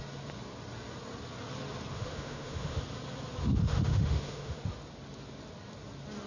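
Honeybees buzzing at a hive entrance, a steady faint hum of many wings. About halfway through there is a brief, louder low rumble.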